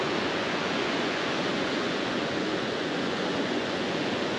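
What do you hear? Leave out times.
Steady rush of ocean surf breaking and washing up a sandy beach.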